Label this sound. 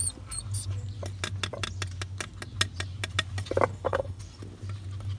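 puppy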